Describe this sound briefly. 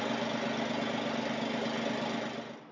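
Car engine running on an automated test rig: a loud, steady, fast mechanical clatter.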